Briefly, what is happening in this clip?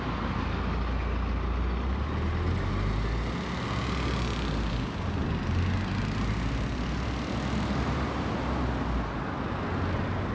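Road traffic driving past: a box lorry and cars on the road, a steady rumble of engines and tyres that rises and falls as they go by.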